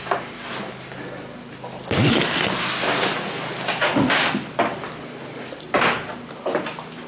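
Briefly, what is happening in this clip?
Footsteps and scattered wooden knocks on bare wooden floorboards.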